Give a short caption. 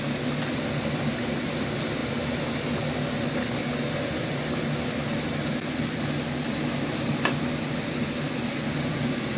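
A steady machine hum.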